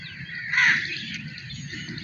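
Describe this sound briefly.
Birds chirping, many short falling chirps.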